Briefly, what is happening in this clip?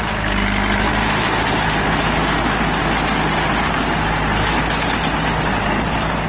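Diesel engine of heavy construction machinery running steadily.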